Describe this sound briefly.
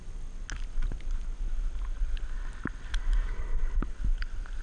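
Underwater scuba-dive sound heard through a GoPro Hero 3's waterproof housing worn under a neoprene hood.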